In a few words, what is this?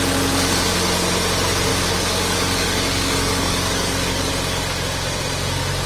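car engine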